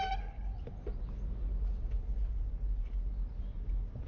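Wind rumbling on the microphone of a moving bicycle's camera, with city traffic noise beneath it. There is one short high toot, like a horn, just after the start.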